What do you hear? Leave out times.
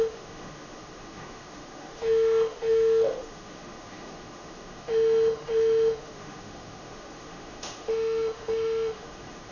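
Telephone ringback tone of an outgoing call that has not yet been answered.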